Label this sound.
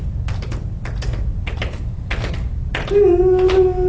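hand drum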